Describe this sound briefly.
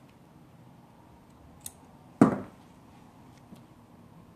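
Small craft scissors snipping ribbon: a few faint, short clicks over quiet room tone.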